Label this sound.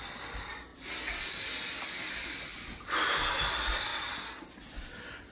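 breathing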